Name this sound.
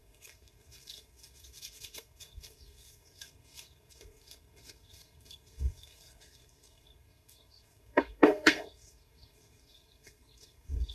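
brush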